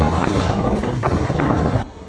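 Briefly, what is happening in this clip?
Wind buffeting the microphone on a motorboat under way, over the low steady hum of the boat's engine.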